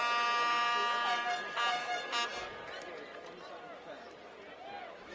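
A horn sounds one long, steady blast that breaks up and stops about two and a half seconds in. After that, softer crowd noise and distant voices.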